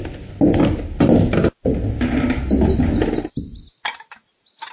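Footsteps on a wooden floor, a few quiet knocks about half a second apart, then a faint scuffing. Faint birds chirping come in later on.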